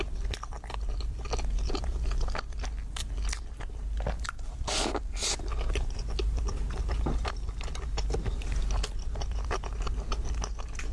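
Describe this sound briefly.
Close-up eating sounds of a person biting and chewing a soft dark bread bun: wet mouth noises with irregular crackles and sharp clicks, over a steady low hum.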